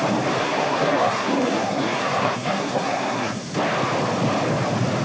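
Lava blasted upward by steam explosions where seawater has got into a lava tube: a steady, rough rushing noise with no separate bangs. It dips briefly about two and a half and three and a half seconds in.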